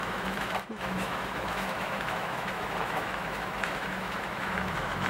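Crisp layered pan-fried flatbread being torn apart by hand: faint, steady crackling of the flaky crust as its layers separate.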